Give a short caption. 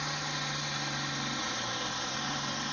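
International 1466 Pro Farm pulling tractor's diesel engine at full throttle, pulling a weight-transfer sled.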